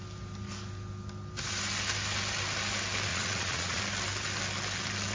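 Crêpe batter frying in a hot oiled pan: a steady sizzling hiss that starts suddenly about a second in, over a low steady hum.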